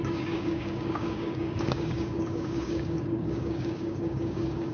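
A hand squishing and kneading raw minced chicken with spices in a steel bowl: soft wet squelching with a few faint clicks, over a steady hum.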